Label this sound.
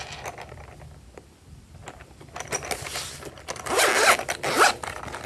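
zipper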